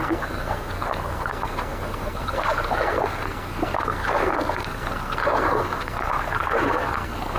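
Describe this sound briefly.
Water sloshing and swishing around the legs of someone wading through floodwater, in a run of irregular splashy surges.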